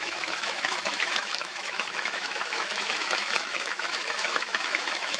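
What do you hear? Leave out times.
Steady rain falling, an even, unbroken hiss.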